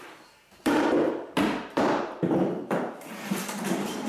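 Hammer driving the nails of a wooden carpet tack strip into the subfloor: a run of about six sharp blows, starting about a second in.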